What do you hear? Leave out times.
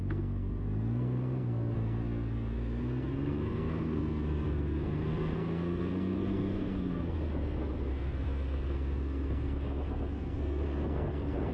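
Can-Am Ryker 900's three-cylinder engine running under way.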